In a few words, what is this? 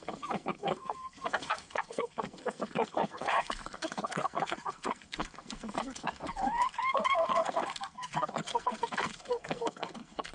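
chickens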